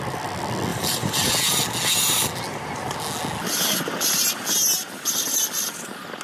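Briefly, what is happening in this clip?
Flexible-shaft rotary grinder porting a Yamaha RX135 two-stroke cylinder.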